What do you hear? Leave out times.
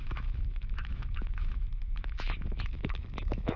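Strong squall wind buffeting the microphone in a constant low rumble, with many sharp crackles and pops throughout.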